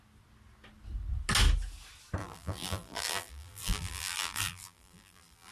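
Knocks and thuds of someone passing through a wooden cabin doorway: a door knocking and footsteps on the wooden floor. The two loudest knocks come about one and a half seconds in and again about four and a half seconds in.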